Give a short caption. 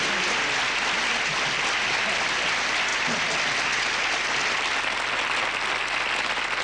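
Studio audience applauding steadily after a barbershop quartet's humming number, with a few voices mixed in.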